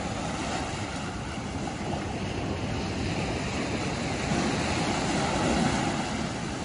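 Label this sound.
ocean waves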